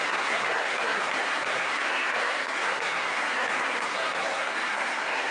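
Large audience applauding steadily in a big chamber; the applause slowly fades near the end.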